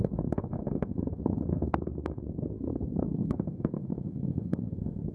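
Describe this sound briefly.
Falcon 9 rocket's nine first-stage Merlin engines during ascent, heard at the ground as a loud, deep rumble laced with sharp crackles.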